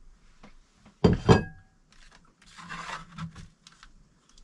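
A sharp clink of dishes with a brief ring, about a second in. Then a spoon scraping and rubbing cooked rice out of a foil pan.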